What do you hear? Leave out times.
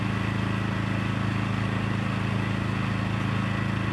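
Small gasoline engine running steadily at constant speed, with a thin high steady tone above its hum.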